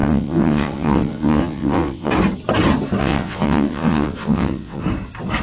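A hand-held cheese-grater body file (a Surform-type rasp) scraping half-cured body filler on a car body panel in repeated short strokes, shaving the filler down flat before it fully hardens and is sanded.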